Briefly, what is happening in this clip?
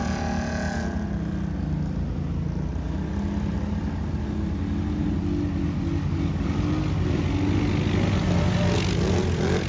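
ATV engines running under load as the four-wheelers drive through creek water, with water splashing.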